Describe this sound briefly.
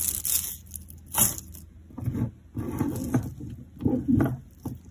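Costume jewellery being handled: metal chains, wire and beads clink and scrape in irregular bursts as a tangle of necklaces is pulled apart by hand.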